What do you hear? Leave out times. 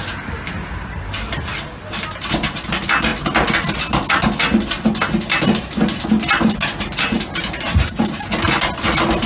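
Kaninchen dachshund puppy pawing fast at the plastic casing of a fan heater.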